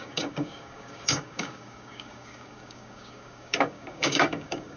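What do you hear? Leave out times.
Plastic ink cartridges being pushed into the printhead carriage of an HP OfficeJet Pro 8028 and snapping into their slots.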